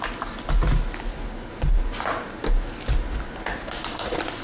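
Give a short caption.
Hands handling trading card boxes and foil packs on a tabletop: irregular knocks and taps, with rustling of plastic wrap.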